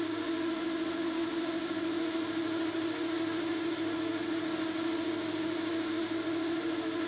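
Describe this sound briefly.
Motors and propellers of a 7-inch FPV quadcopter droning in flight, heard through the onboard camera's microphone.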